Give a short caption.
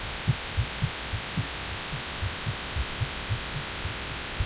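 A woman's heartbeat, fast, picked up close to the chest and heard as a steady run of low, rapid thumps over a faint hum, with her feeling unwell after taking cough medicine.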